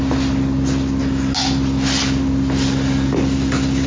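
Steady low hum of a quiet garage, broken by a few faint short sounds of someone handling tools: a brief hiss about one and a half seconds in, another shortly after, and a sharp knock near the three-second mark.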